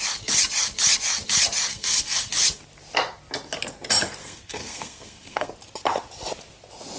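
Small hand plane taking quick, short strokes along the edge of a Spanish cedar strip clamped in a vise, about four strokes a second, dressing off the rough edge. The strokes stop about two and a half seconds in, followed by a few light knocks and scrapes as the piece is handled.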